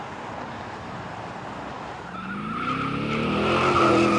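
Road and engine noise inside a truck cab at motorway speed. About halfway through, a pitched squeal grows louder and climbs slightly in pitch.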